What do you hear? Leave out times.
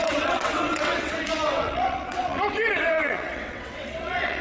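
Raised, indistinct voices of spectators and coaches shouting to the wrestlers, echoing in a gym.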